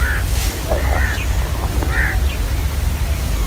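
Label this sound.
crow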